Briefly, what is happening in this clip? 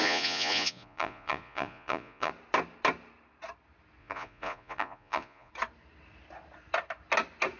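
Body-shop air tools on sheet steel.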